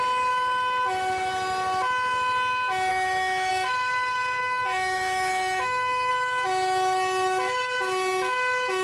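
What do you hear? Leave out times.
Multi-tone telolet horn playing a tune.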